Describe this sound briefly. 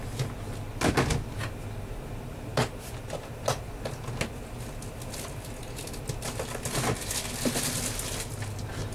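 Scattered knocks and clicks of 12-by-12 scrapbook storage tubs being taken down and handled.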